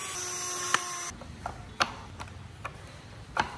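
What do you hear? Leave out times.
Cordless drill driving a screw into the wooden truck bed.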